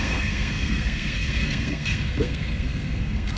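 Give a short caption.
Wind rumbling on the microphone over water lapping against a fishing kayak's hull, with a few faint clicks.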